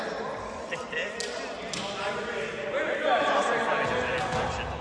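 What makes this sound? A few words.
volleyball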